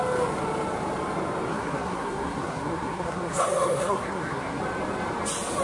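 A large diesel tour coach running as it passes close by, its engine a steady heavy hum. There are two short hisses of air about three and a half and five and a half seconds in.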